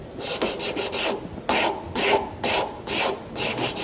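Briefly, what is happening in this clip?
Blue hand sanding file rubbed back and forth over the nose area of an acetate eyeglass frame, shaping the bridge by hand.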